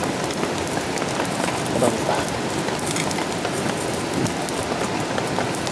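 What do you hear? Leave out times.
Slices of heart and offal sizzling over a small charcoal grill.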